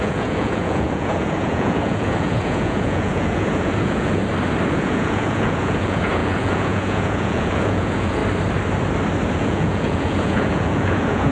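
Steady wash of sea surf and wind, an even rushing noise that stays the same throughout.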